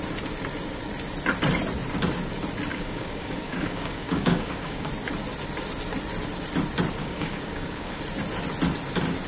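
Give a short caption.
Water boiling steadily in stainless steel pots, softening dried peppers and dried eggplants.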